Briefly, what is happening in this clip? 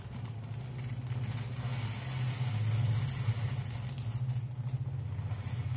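Wooden matchsticks burning in a tall open flame.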